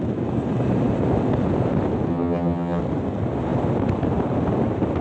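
Wind buffeting the phone's microphone on a moving motorcycle, a steady rush over the engine and road noise underneath. A brief high tone sounds right at the start.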